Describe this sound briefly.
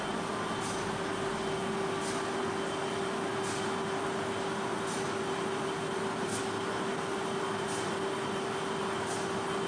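Wolf paper sheeter with an inline printing unit running.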